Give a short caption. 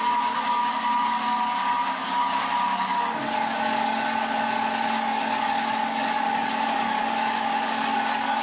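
CNC band saw cutting a steel H-beam under coolant spray: a steady mechanical whine whose pitch shifts several times during the cut.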